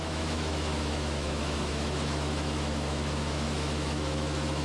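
Airboat's engine and air propeller running steadily while the boat is underway: a loud, even low hum with a rush of air noise over it.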